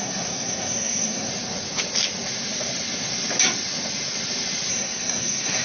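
Steady rushing of the Boilex Ultraclean 1 forced-air biomass cookstove, its fan blowing on a wood fire at full power. A few light clicks come through, the sharpest about three and a half seconds in, as a hand works a tool at the top of the stove.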